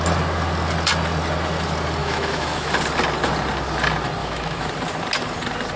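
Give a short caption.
Mitsubishi 4G63 SOHC 8-valve four-cylinder engine, fed by a Weber 32/36 DGV carburettor, running steadily at about 2,000 rpm under way, heard from inside the van's cabin over road noise.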